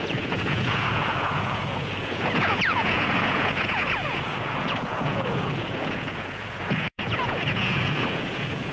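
Continuous gunfire and blasts of live covering fire, loud and dense, with several short falling whistles through it. The sound cuts out for a moment about six and a half seconds in.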